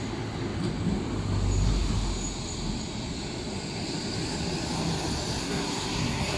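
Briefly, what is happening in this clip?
Vintage Milan Class 1500 tram rolling in along the rails over a background of street traffic.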